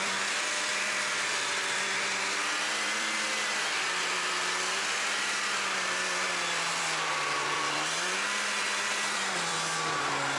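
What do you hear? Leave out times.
Two-stroke snowmobile engine running hard under load while breaking a trail through deep snow, its revs dipping and climbing back several times.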